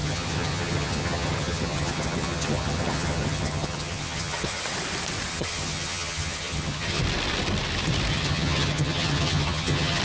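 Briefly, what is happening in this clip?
Heavy, pounding rain of a thunderstorm cloudburst pouring down steadily.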